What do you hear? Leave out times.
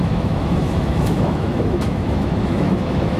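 Running noise heard from inside a 115 series electric train's carriage at speed: a steady rumble of wheels on rail.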